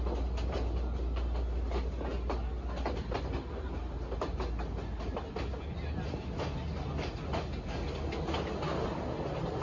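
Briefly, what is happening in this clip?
Diesel passenger train rolling out of a station, heard from on board: wheels clicking over rail joints and points over a steady low engine drone.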